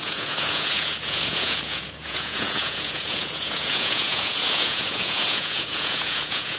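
Subway sandwich wrapping paper being crinkled and crumpled by hand, a continuous dense rustle that stops suddenly at the end.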